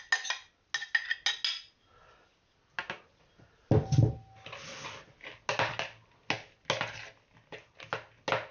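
A spoon scraping chopped egg and green onion out of a small bowl into a larger plastic bowl, then a loud knock about four seconds in as the small bowl is set down on the counter. After that come regular scraping strokes, about three a second, as the filling is stirred with the spoon against the plastic bowl.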